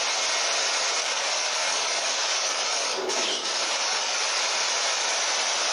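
Loud, steady hiss of radio static from a ghost-hunting spirit box sweeping through stations, briefly breaking up about three seconds in.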